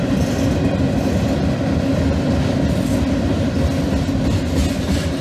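Freight cars of a CSX mixed freight train rolling past: a continuous rumble of steel wheels on the rails with a clickety-clack over the joints.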